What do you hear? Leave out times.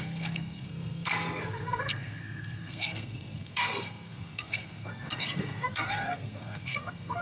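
A spatula repeatedly scraping and clanking against a steel wok as chopped pork is stirred and fried over a wood fire, with the meat sizzling. Chickens cluck now and then.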